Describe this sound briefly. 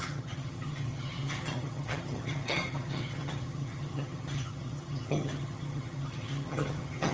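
Forks clinking and scraping against plates as people eat, in scattered sharp clinks.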